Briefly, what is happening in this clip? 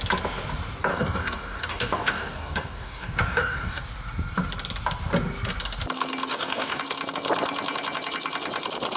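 Socket ratchet working a brake caliper carrier bolt on a BMW E39 rear hub. First come scattered metal clinks and knocks as the wrench is fitted.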